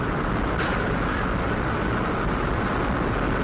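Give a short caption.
Steady engine and tyre noise of a car driving on a highway, heard from inside the cabin through a dashcam's microphone.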